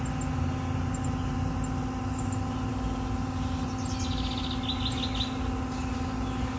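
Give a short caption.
Steady low hum made of several constant tones, with birds chirping faintly over it.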